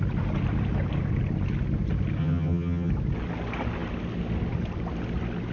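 Wind rumbling on the microphone, easing slightly a little past halfway, with sea water washing against rocks.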